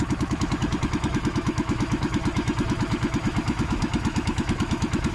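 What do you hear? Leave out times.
Small inboard engine of a motorized fishing banca running steadily under way, with an even, rapid pulse.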